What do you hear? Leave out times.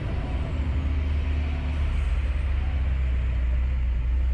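Hino dump truck's diesel engine running with a steady low rumble as the truck moves slowly past.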